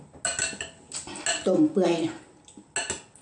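Metal spoon clinking and scraping against a glass bowl while scooping soup, with several sharp clinks.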